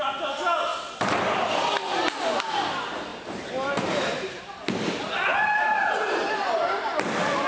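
A wrestler lands heavily on the wrestling ring's mat about half a second in, after a dive off the top rope, and the mat booms. A second heavy thud comes about four and a half seconds in, with a few lighter knocks in between. Spectators' voices shout throughout.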